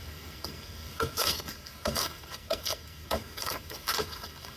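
Machete blade chopping into a young green bamboo stalk: about eight sharp, irregular strikes, starting about a second in.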